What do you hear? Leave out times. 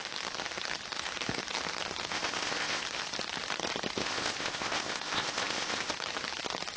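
Steady rain falling in woodland, an even hiss with many separate close drop hits throughout.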